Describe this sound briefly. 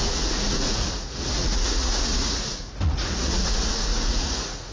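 Paint being sprayed: a long, steady hiss that stops and starts again.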